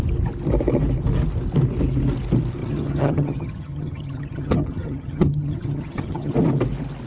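Water splashing and slapping against an RS300 sailing dinghy's hull under way, with wind rumbling on the microphone and two sharp knocks around the middle; the noise eases off toward the end.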